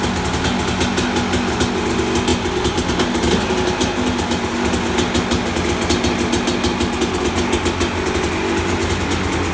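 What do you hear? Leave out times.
A 2003 KTM 250 SX's single-cylinder two-stroke engine idling steadily.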